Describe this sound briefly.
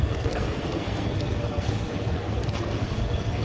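Steady low rumble of nearby road traffic. Over it come a few faint crunches and clicks of biting into a sub sandwich.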